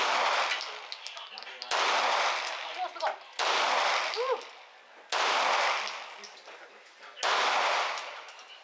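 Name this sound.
pistol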